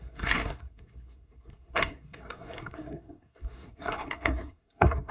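Tarot cards being handled on a table: several short rustling swishes of cards sliding and shuffling, with a few sharp taps of the deck on the tabletop.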